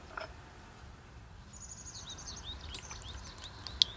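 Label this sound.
whisk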